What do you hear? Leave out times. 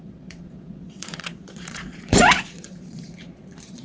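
Thin plastic bags crinkling and rustling as they are handled and opened.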